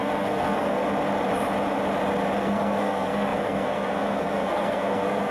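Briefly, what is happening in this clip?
A tanker's engines and onboard machinery running with a steady drone and a constant low hum underneath.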